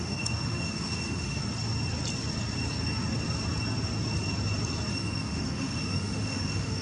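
Steady rumble of road traffic and passing cars, with a constant high thin tone over it.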